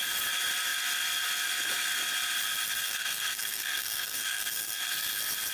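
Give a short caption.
Lathe spinning a cast resin cholla-skeleton blank while a hand-held tool cuts into it: a steady hiss of cutting over the lathe's high whine, with a few sharp ticks.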